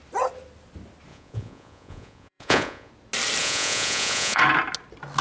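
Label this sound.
dog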